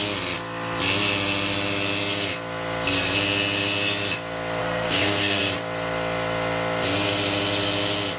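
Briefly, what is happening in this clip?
Small handheld electric power tool running steadily while it scrapes old gasket material off a Ford 302 V8's water pump mounting face. Rough scraping comes in about seven bursts.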